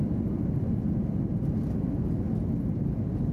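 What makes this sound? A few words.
jet engine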